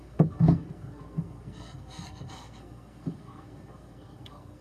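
Small knife cutting into an apple held over a glass tabletop. Two sharp knocks about half a second in, then light scraping and a few faint taps.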